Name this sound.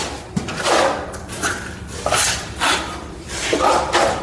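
plastering trowel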